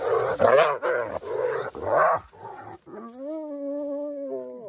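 Spotted hyenas fighting over a carcass: a rapid run of rough snarls and growls for about two and a half seconds, then one long whine held steady for about two seconds that drops in pitch as it ends.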